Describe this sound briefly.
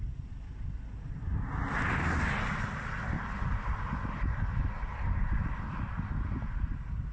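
Wind buffeting the microphone, a heavy low rumble throughout.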